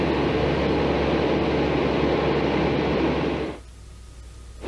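Steady in-flight drone of a propeller aircraft, engine and rushing air noise together, that drops out for about a second near the end and then comes back.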